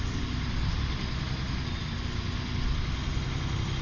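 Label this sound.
bus engine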